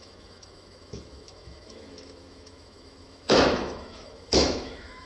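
Hammer striking a screwdriver to break open a small battery's casing: three sharp blows about a second apart, each ringing briefly.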